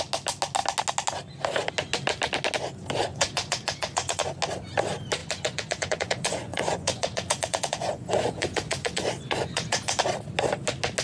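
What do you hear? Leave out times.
Hammer tapping quickly on a mitred wooden frame, in runs of light, rapid strikes with short pauses between. A few runs come early.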